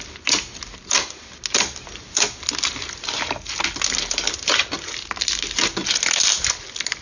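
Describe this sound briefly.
Slime being stretched, pressed and squeezed by hand: a run of sticky clicks and crackles.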